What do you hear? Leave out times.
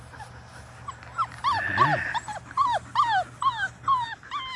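Labrador Retriever puppy whimpering.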